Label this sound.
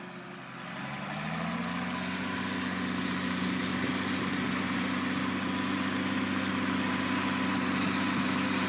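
tractor engine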